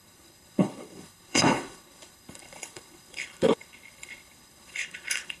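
An egg knocked twice against the rim of a ceramic bowl, the second knock the louder with a short ring, followed by small clicks and crackles of the eggshell being pulled apart.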